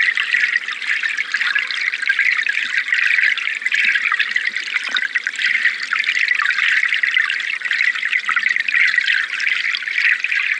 Sanquhar, UK - Waterway Ferrics Recording 004
Recorded with pair of Aquarian Audio H2a hydrophones and a Sound Devices Mixpre-3.
Scotland, United Kingdom